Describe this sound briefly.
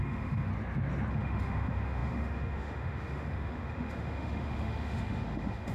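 Two silver foxes, a kit and an adult, play-fighting.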